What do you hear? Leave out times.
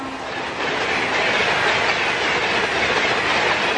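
Gatimaan Express's WAP-5 electric locomotive sounding one long horn blast at speed.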